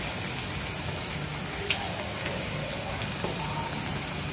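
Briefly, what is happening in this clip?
Batter-coated chicken pieces deep-frying in hot oil in a kadhai: a steady sizzle with a few sharper pops now and then as more pieces are dropped in. The oil is at medium heat, frying chicken pakoras.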